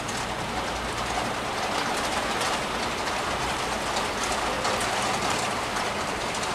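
Steady rain falling, with a low rumble of city traffic underneath.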